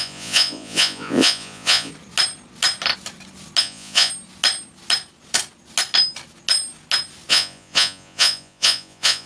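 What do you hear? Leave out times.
Hand hammer forging a red-hot steel knife blade on a steel anvil block.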